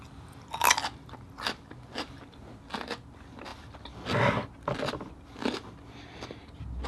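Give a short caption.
Close-miked chewing of a mouthful of baked oyster with fish eggs.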